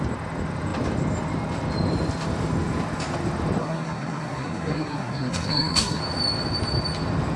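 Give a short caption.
Railpower diesel genset locomotive running.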